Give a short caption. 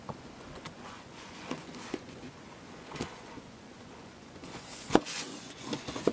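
Cardboard model-kit box being handled: a brief rustle and scattered light taps and clicks.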